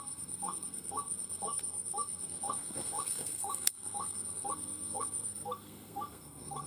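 White-breasted waterhen's 'ruak' call, one short note repeated steadily about twice a second. A thin high whine runs above it and drops out briefly near the end.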